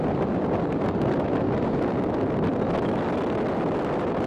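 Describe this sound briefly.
Steady road and wind noise from a car driving at highway speed, with wind rumbling on the microphone.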